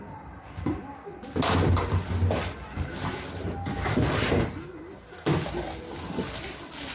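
Handling of cardboard packaging and plastic wrap: rustling and scraping, with a sharp knock about a second in and a few more bumps and rustles after it.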